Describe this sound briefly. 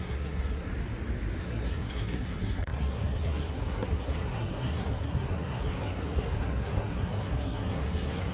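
Steady low rumbling noise of outdoor water and air, with faint scattered small splashes and ticks as a hooked fish is drawn across the creek surface.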